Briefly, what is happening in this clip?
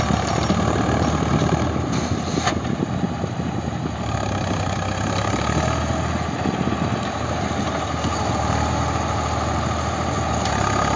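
Swaraj 855 tractor's three-cylinder diesel engine running steadily under load while driving a Maschio rotavator through the soil.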